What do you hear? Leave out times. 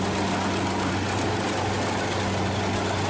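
Kubota DC70 combine harvester's diesel engine running steadily under load as it cuts and threshes rice. A constant low engine hum lies under the even noise of the cutter and threshing drum.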